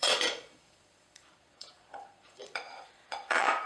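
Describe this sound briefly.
A spatula knocking and scraping against a glass bowl and the whipped cream maker's container while coconut milk solids are scooped in: several separate clinks and clatters.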